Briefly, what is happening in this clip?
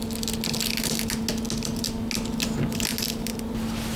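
Light clinks, clicks and knocks of metal trim profiles and ceramic skirting tiles being handled and set in place.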